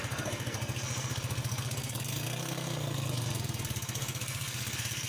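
Honda CG125's single-cylinder four-stroke engine running with an even exhaust beat, rising in pitch and loudness about two seconds in and then easing back as the bike pulls away.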